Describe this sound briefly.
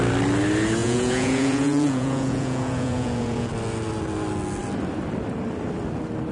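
Suzuki LT250R quadracer's two-stroke engine running hard at speed, a steady high drone.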